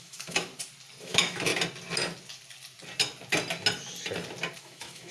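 Plastic containers and lids clattering as they are handled and shifted about, a run of irregular clicks and knocks.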